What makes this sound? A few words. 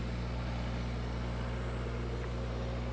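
stick welder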